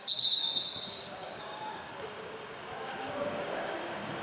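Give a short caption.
Two short, loud, shrill blasts of a referee's whistle.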